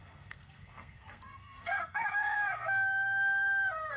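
A rooster crowing once, starting about two seconds in: one long call held on a steady pitch that falls away at the end.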